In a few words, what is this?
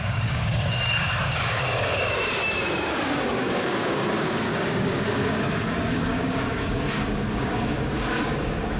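jet airliner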